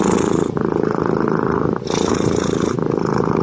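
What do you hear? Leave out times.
Ginger kitten purring as its head is stroked.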